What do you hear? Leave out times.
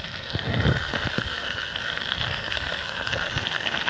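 Whole chicken frying in hot oil in a metal pan over a wood fire, with a dense steady sizzle and crackle.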